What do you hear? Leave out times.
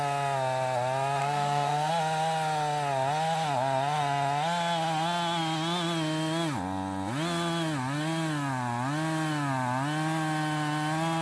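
Husqvarna 450 II two-stroke chainsaw revved in a few quick blips.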